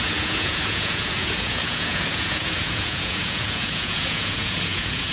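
Steady rushing hiss of model trains running on a layout's track, with a single click a little over one and a half seconds in.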